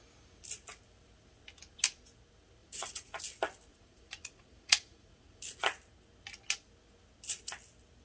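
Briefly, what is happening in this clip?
Metal cartridges clinking as they are taken from a box and slid into the chambers of a double-action revolver's swung-out cylinder: an irregular run of sharp metallic clicks and clinks.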